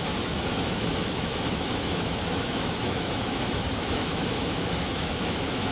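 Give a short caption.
A large waterfall's falling water, a loud, steady rushing noise that does not change.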